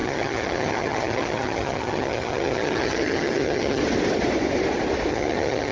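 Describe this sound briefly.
Ocean surf breaking and washing up the beach.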